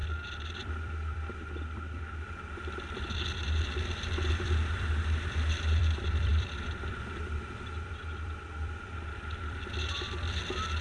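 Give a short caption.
Wind rushing over the camera microphone of a hang glider in flight: a heavy low rumble that surges and eases.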